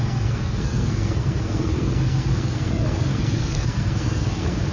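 A motor running with a steady low rumble that does not change.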